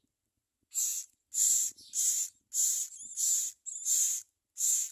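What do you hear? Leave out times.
Common myna nestlings begging for food.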